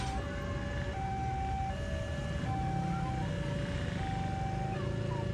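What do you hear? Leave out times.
Railway level-crossing warning alarm sounding from the signal's loudspeaker.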